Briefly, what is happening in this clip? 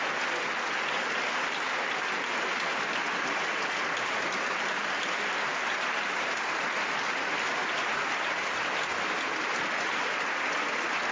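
Large concert audience applauding steadily and at length, without a break: the sustained applause that calls a soloist back for an encore.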